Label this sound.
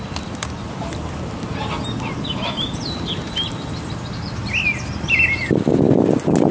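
bird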